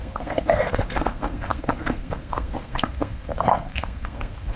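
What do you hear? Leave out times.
Close-up crunching and chewing of a crispy breaded mozzarella cheese pork cutlet: a steady run of sharp crunches.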